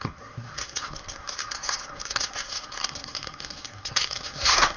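A foil trading-card pack wrapper being crinkled and torn open, a dense crackling that peaks in a loud rip near the end. A couple of light card clicks come just before it, near the start.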